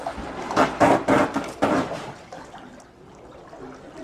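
Swimming-pool water splashing as people swim, with a run of louder splashes about one to two seconds in, then quieter water sounds.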